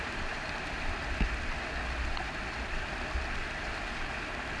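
Steady water noise at the surface where a person is standing in the water, with a deep rumble and two faint clicks about a second apart.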